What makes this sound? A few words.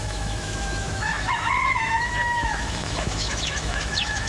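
rooster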